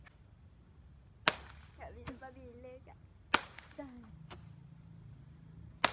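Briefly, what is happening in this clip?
Hand-held Roman candle firing.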